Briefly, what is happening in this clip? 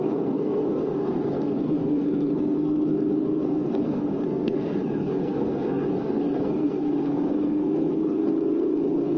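Motorcycle engine running while being ridden, its pitch rising and falling gently with throttle and speed.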